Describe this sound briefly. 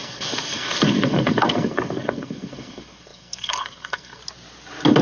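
Liquid poured from a pitcher into a cup.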